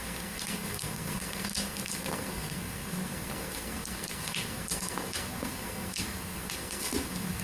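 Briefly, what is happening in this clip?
The foil-lined wrapper of a Nestlé Munch chocolate bar crinkling as it is slowly peeled open by hand, in scattered small crackles and clicks.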